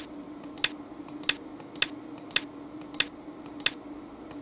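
A series of sharp clicks, about eight of them at a steady pace of roughly one every 0.6 seconds, as the moves of a Go game record are stepped through one by one on a computer board. A steady low hum runs underneath.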